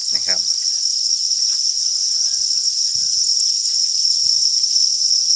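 A dense chorus of farmed crickets chirping without a break, heard as one steady high-pitched ring.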